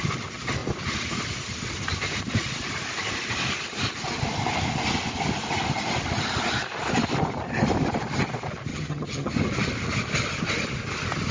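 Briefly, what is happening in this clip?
Intermodal container freight train's wagons rolling past on the line, a steady rolling noise throughout.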